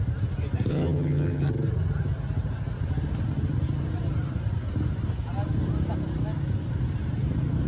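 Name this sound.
motorcycle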